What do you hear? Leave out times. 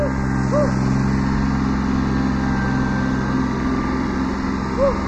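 Kubota B7100 HST compact tractor's three-cylinder diesel engine running steadily at a distance as the tractor drives across the lawn.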